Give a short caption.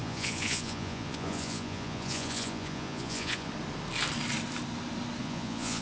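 Nitrile-gloved hands working a raw beef short rib rack on a plastic cutting board: wet squishing and tearing noises as the membrane is pulled back from the meat, over a steady kitchen hum.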